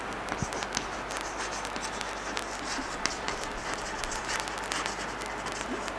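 Chalk writing on a chalkboard: a run of light taps and scratches as the words are written, with a sharper tap at the start, over steady room noise.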